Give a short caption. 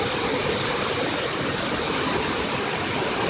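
Monsoon-swollen river in flood, brown floodwater rushing and churning in turbulent waves: a steady, unbroken rush of water.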